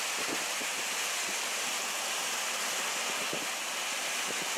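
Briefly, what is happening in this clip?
Heavy rain pelting a moving vehicle, a dense steady patter of drops mixed with hiss from the wet road.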